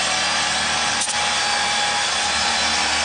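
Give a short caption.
MAHO MH400E CNC milling machine cutting 10 mm aluminium plate with an end mill under flood coolant: a steady run of spindle and cutting noise.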